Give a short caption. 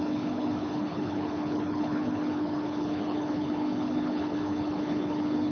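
Markem-Imaje 9040 continuous inkjet printer running.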